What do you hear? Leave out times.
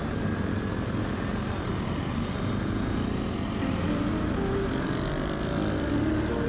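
Quad (ATV) engine running under way, its pitch rising and falling with the throttle, over steady rushing noise from wind and tyres on a wet road.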